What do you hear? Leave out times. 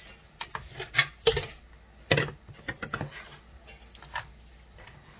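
Kitchen knife chopping vegetables on a plastic cutting board: a few sharp strikes.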